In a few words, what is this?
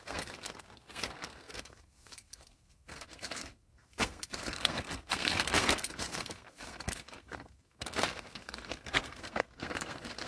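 plastic bag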